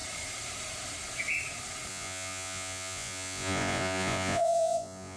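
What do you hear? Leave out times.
Steam locomotive getting under way.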